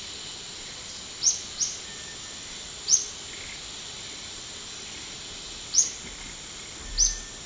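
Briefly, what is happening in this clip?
Tropical woodland ambience.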